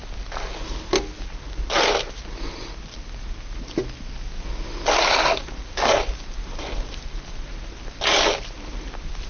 Milking the goat by hand in village